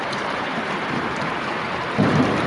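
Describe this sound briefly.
Thunderstorm rain falling steadily.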